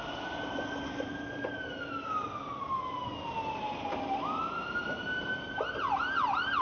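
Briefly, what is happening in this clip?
Ambulance siren.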